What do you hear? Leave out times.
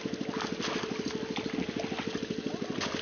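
A small engine running steadily with a fast, even beat, with scattered short clicks and splashes over it.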